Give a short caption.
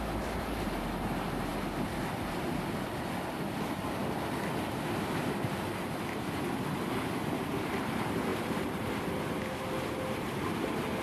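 Fast, turbulent white water rushing down a concrete-lined canal channel, a steady, unbroken rush.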